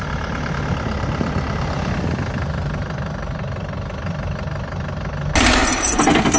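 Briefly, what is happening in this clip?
Land Rover Defender's engine running steadily as the truck drives along a snowy track.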